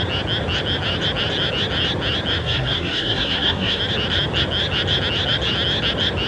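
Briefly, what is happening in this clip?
A steady chorus of many frogs calling at once, their rapid pulsed calls overlapping into an unbroken din.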